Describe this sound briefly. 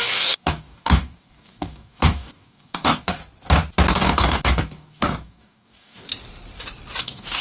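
A handheld angle grinder with a cut-off disc slicing through a steel flat bar held in a vice.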